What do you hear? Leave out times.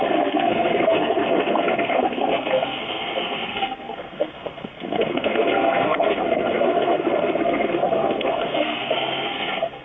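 Scuba diver breathing through a regulator, heard underwater through the camera housing.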